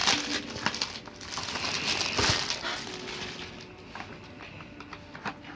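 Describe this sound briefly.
Thin plastic shrink-wrap crinkling as it is cut and peeled off a cardboard chocolate box.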